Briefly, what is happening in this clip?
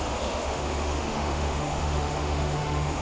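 River water flowing over shallow shoals: a steady rush of running water.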